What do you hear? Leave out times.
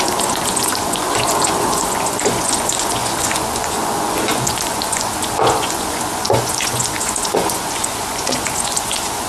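Wooden spatula stirring thick cheese sauce and pasta in an enameled cast iron pan: soft wet squelching.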